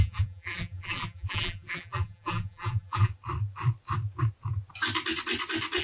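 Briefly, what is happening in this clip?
A craft-knife blade scratching the grain surface of vegetable-tanned leather, roughing it up for gluing.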